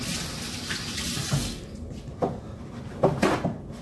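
Kitchen faucet running into the sink as hands are rinsed under the stream, shut off after about a second and a half. A few short, sharp sounds follow near the end.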